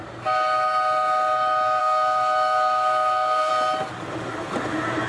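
Horn of a hi-rail ute running on the rails: one steady two-note blast about three and a half seconds long, starting about half a second in and cutting off sharply. After it, the vehicle's engine and its rail wheels on the track grow louder as it approaches.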